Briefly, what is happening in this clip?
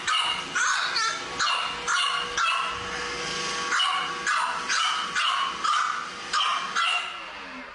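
French bulldog puppy barking at a robot vacuum.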